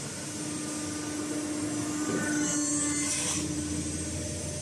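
Hydraulic press brake's electric motor and hydraulic pump running with a steady hum, with a short hiss rising about two and a half seconds in and fading near three and a half seconds.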